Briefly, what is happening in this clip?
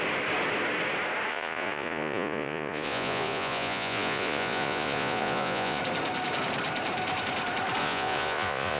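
World War II battle sound: aircraft engines running under continuous rapid anti-aircraft gunfire.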